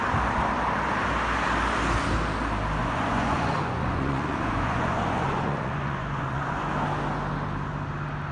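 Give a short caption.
Road traffic: cars passing one after another on a busy street, the tyre and engine noise swelling and fading as each goes by.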